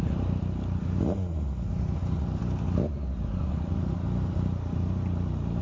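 Motorcycles idling at a stop, a steady low rumble: the Yamaha FZ-09's three-cylinder engine together with a second bike alongside.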